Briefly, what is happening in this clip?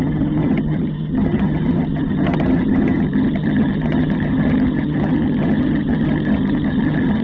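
Wind buffeting the microphone and tyre noise from a mountain bike riding on a paved road, heard on an action camera.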